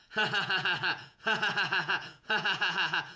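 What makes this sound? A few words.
laughter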